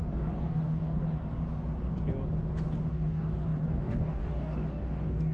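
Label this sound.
aircraft engine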